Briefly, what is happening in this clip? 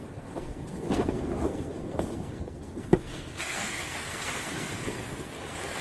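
Chicken feed poured from a plastic bucket into a feeder.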